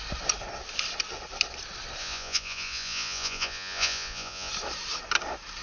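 Scattered sharp clicks and light knocks of hands working the clamp and mounting hardware of an outboard motor on a boat's transom, over a faint steady hiss.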